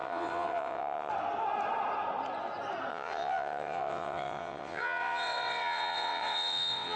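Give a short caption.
A handball bouncing and slapping on an indoor court, with men's voices calling out over it in a large, echoing hall.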